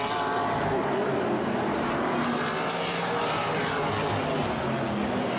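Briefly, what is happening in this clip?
A field of vintage modified race cars running at speed around an oval. Their overlapping engine notes rise and fall over and over as the cars pass and accelerate through the turns.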